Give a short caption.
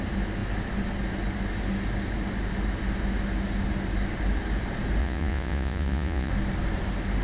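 Scania OmniCity double-decker bus heard from inside while under way.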